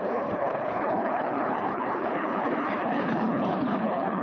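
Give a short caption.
An aircraft flying over.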